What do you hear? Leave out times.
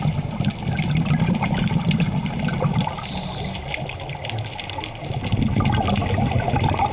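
Scuba diver breathing through a regulator underwater, heard close up. Each breath is a short hiss on the inhale.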